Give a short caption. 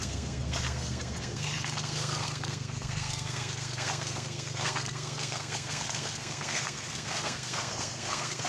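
Dry fallen leaves crackling and rustling over a steady low hum.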